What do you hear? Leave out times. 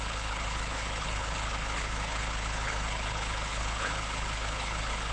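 Heavy farm machine's engine idling steadily.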